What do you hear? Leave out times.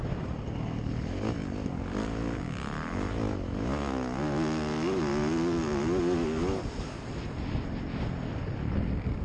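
Dirt bike engine being ridden hard, its pitch rising and falling again and again as the rider throttles on and off and shifts through the gears.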